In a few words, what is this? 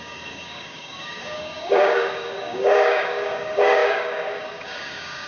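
train horn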